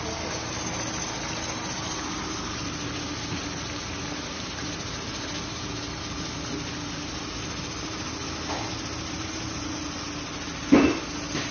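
Steady hiss of a pot of soup heating on a gas stove while evaporated milk is poured in from a can, with a faint low hum under it. One sharp knock about ten and a half seconds in.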